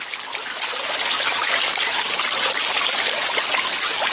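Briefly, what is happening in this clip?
Running water trickling and splashing steadily, easing slightly in level now and then.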